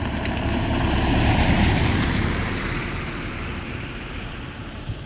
Sound effects > Vehicles
car rain 03
vehicle, rain, engine, car